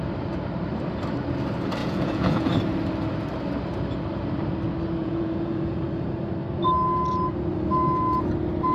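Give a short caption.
Excavator engine and hydraulics running steadily, its pitch shifting a little as the machine works, with scattered metal clanks.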